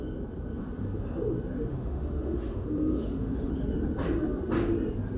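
Pigeons cooing, with two short, sharp bird calls about half a second apart near the end.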